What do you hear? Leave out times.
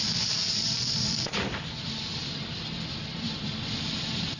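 Red hand flare lit with a sudden burst.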